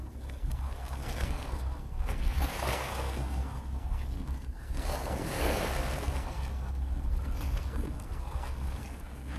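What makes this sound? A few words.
waves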